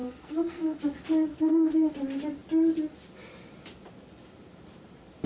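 A man humming a short tune of several notes for about three seconds. Near the end there is a single sharp knock.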